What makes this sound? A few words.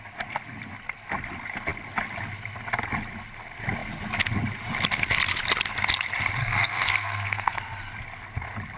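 boat hull water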